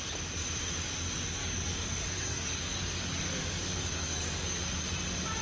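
Steady low background rumble and hum with a faint high whine. A faint steady tone of several notes comes in near the end.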